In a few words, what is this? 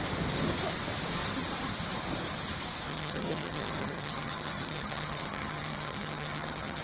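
rain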